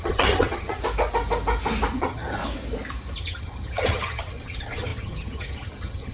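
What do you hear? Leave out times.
A hen clucking in a pig pen, with water splashing as a pig moves about in the wet floor. There are a few sharper, louder sounds.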